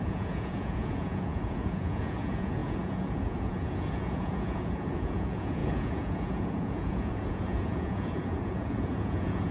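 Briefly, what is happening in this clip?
Keiyo Line electric commuter train pulling out of the platform.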